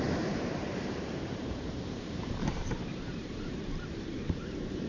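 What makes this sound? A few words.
ocean waves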